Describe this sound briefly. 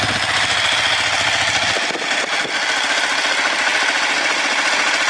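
Ducati 1199 Panigale S Tricolore's 1198 cc L-twin idling steadily through a carbon-fibre Termignoni exhaust, with the lumpy, uneven beat of a big V-twin at idle.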